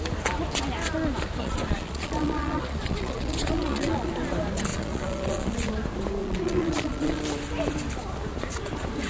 beijing, temple of heaven, parkeingang
beijing cityscape - park entree temple of heaven, afternoon
international city scapes - social ambiences and topographic field recordings